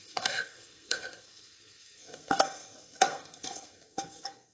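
Metal utensils knocking and scraping against a pressure cooker: a perforated ladle mashing boiled dal and tomato, then a spatula scraping sautéed vegetables out of a pan into the cooker. About seven sharp, irregularly spaced knocks with scraping between them.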